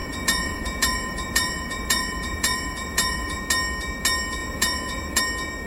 A freight train passing at road crossing point, recorded between the tracks (!).
track-crossing-bell, train